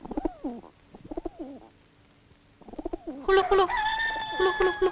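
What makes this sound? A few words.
rooster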